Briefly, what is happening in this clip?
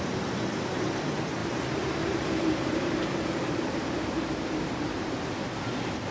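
Steady rush-hour road traffic noise from a busy city avenue.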